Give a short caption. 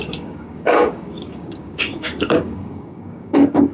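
Handling noise from a lacquered wooden jewellery box: fingers clicking, scraping and tapping on the wood and picking at a small metal fitting.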